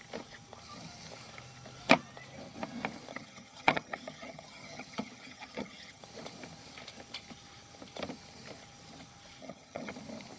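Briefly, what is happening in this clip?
Sewer inspection camera's push cable being pulled back out of the drain line and wound onto its reel.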